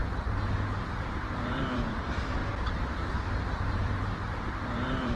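Steady low rumble of outdoor background noise, like road traffic, with two short faint hum-like tones about one and a half and five seconds in.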